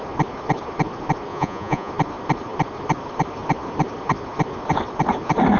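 Steady, evenly spaced ticking, about three short clicks a second, over a faint background hiss.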